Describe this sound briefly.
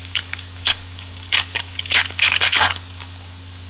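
Hockey trading cards handled by hand: a single click.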